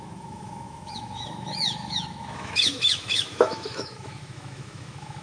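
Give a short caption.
Birds chirping in short bursts, some calls sliding in pitch.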